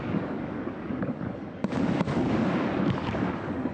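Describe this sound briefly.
Aerial firework shells bursting overhead.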